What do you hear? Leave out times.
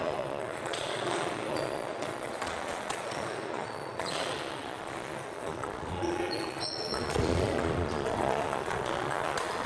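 Table tennis balls clicking off bats and tables in a large, echoing hall where several tables are in play, with people's voices and calls in the background.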